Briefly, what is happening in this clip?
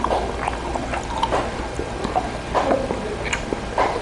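Close-miked chewing and biting of a person eating rice and dried fish by hand.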